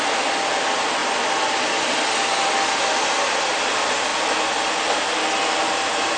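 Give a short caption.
LL-306 (X500) robot vacuum cleaner running as it moves about, a steady whir of its suction motor with a faint whine.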